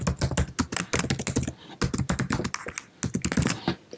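Typing on a computer keyboard: a quick run of keystrokes with a brief pause a little before halfway through.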